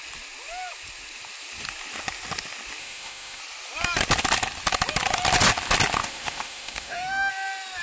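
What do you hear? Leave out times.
Waterfall water pouring down onto and around the camera, a loud steady rush.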